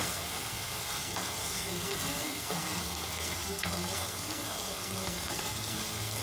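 Ground beef and onions sizzling as they brown in a skillet, stirred and broken up with a wooden spatula, with two sharp knocks of the spatula against the pan, about a quarter second and about three and a half seconds in.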